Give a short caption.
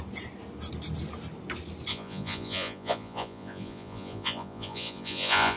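Soft, scattered clicks, cracks and smacks of a boiled blue crab being eaten by hand: shell pieces snapped and picked apart with the fingers and meat sucked from the shell.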